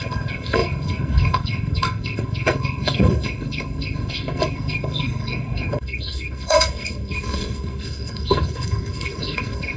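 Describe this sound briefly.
Scattered sharp clinks and knocks, about six, over a low hum, with a bird chirping repeatedly in the background.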